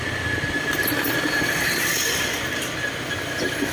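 Motor vehicle driving along a road: a steady engine and road rumble with a thin, steady high whine above it.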